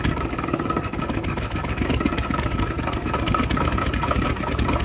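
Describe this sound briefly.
A few short hisses of starting fluid sprayed into the air intake of a cold multi-cylinder diesel engine.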